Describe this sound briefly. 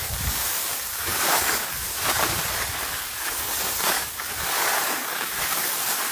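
Skis scraping over icy, hard-packed snow, a rushing hiss that swells and fades with each turn, with wind rumbling on the microphone.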